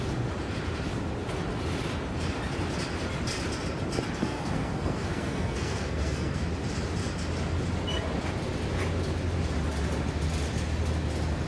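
Last cars of a long freight train, covered hoppers, rolling slowly past: a steady low rumble of steel wheels on rail with scattered clicks and clanks.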